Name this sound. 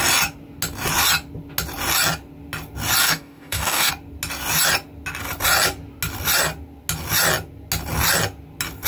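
file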